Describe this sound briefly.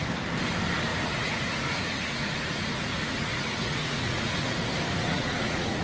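Steady, loud hissing rush of a burning outdoor kitchen being hosed down with a fire hose.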